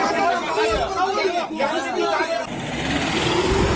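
Several men shouting and talking over each other in Arabic in a crowd. About two and a half seconds in, the voices give way to the low rumble of an ambulance engine driving past.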